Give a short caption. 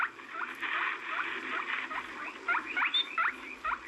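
Recorded rabbit sounds playing back.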